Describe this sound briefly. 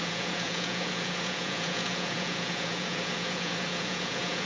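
Steady machine hum with an even hiss and a low tone that holds unchanged throughout.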